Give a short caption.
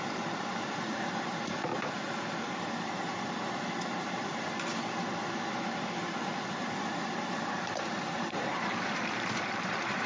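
A steady mechanical hum throughout, with a few sharp clinks of a metal ladle against the pan.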